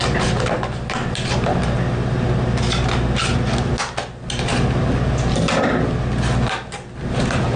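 Stiff clear plastic blister packaging being handled and turned over: irregular crackles and clicks of rigid plastic, over a low steady hum.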